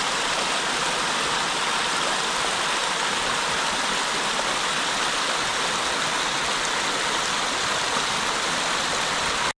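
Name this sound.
stream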